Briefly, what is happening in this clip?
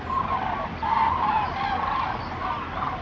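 A large flock of migrating common cranes calling in flight overhead: many loud, rolling calls overlapping into a continuous chorus.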